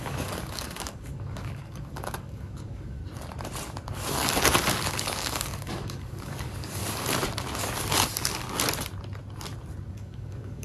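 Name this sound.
plastic wrapping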